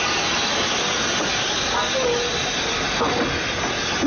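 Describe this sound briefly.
GNR(I) V class 4-4-0 steam locomotive No.85 Merlin, a three-cylinder compound, working along the line with a steady hiss of steam and slow exhaust beats, rising to a broad swell of noise as it passes close.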